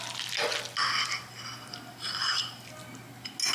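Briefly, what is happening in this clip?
Metal fork stirring and scraping fettuccine around a bowl, with a few sharper clinks of the fork against the bowl.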